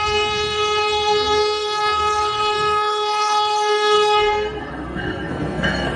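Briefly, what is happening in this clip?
Train horn of an approaching River Line diesel light rail train, sounding one steady note.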